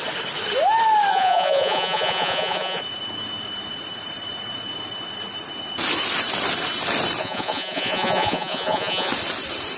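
Outdoor vegetation ambience: a high, steady insect drone that cuts in and out abruptly between shots. About half a second in there is a single bird call that rises and then falls, and later a few faint knocks.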